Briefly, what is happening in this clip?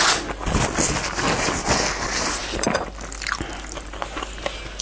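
Close-miked eating sounds: wet chewing and mouth clicks as someone eats saucy noodles and cabbage with chopsticks.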